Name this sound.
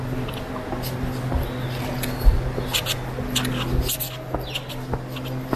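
footsteps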